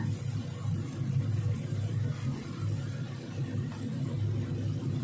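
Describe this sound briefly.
Shell-on shrimp sizzling in a pan over low heat.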